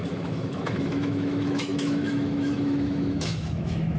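Motor-driven three-roll plate bending machine running with a steady hum while it rolls a steel strip into a wheel-rim hoop, with scattered knocks of the sheet metal on the rollers. The hum steps up in pitch about half a second in and drops about 3.2 s in; a short loud hiss comes near the end.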